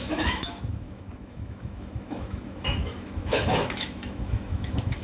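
Metal spoon clinking and clattering against a dish as a baby bangs and waves it, a few clatters about half a second in and again about three and a half seconds in.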